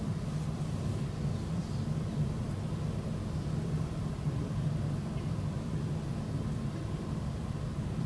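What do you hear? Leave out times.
Steady low-pitched room hum with no speech.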